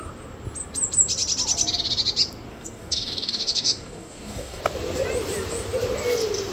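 Songbird singing two fast, high trills of quickly repeated notes, about half a second in and again around two and a half seconds in, followed from about four and a half seconds in by a series of soft, low, wavering calls.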